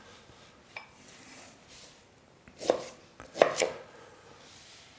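Kitchen knife cutting pineapple on a wooden cutting board: a faint tap about a second in, then two louder knocks of the blade near the middle.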